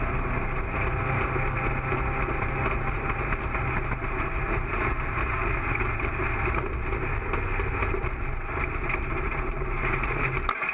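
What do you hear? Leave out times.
Off-road race vehicle running flat out at night, engine and road noise heard muffled from an onboard camera.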